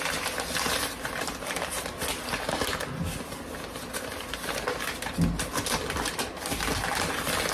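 Newspaper gift wrapping crinkling and tearing as a package is unwrapped by hand, a dense run of crackles and rips.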